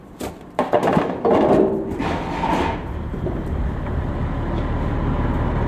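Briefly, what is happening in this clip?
A few knocks and rattles.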